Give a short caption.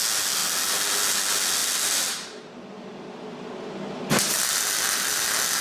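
MIG welder laying tack welds on a steel spring mount on an axle casing.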